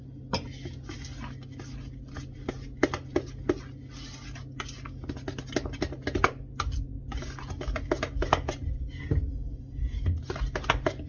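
A utensil clinking and scraping against a stainless steel mixing bowl as pancake batter is stirred by hand, in quick irregular strokes that come thicker in the second half.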